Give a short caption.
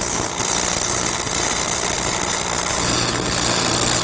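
Stick (arc) welding with a Lincoln 225 welder: the arc crackles steadily as a bead is run on the steel beam.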